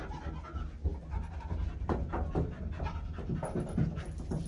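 Black Labrador puppy panting, about three quick breaths a second, over a low steady hum.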